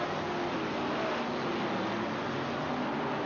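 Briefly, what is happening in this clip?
A field of dirt late model race cars running laps, their V8 engines overlapping in a steady din, with the pitch rising and falling as the cars accelerate down the straights and lift for the turns.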